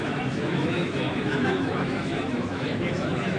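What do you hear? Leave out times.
Pub crowd chatter: many voices talking over one another at once, a steady hubbub with no single speaker standing out.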